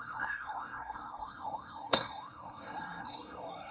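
A distant emergency-vehicle siren yelping, its pitch sweeping rapidly up and down. About two seconds in comes a single sharp crack of a golf club striking a ball off the tee, the loudest sound. After it, the siren's steady sweeps give way to slower, arcing glides.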